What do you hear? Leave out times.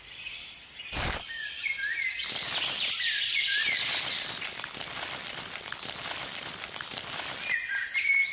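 Small birds chirping in short calls over a steady outdoor hiss.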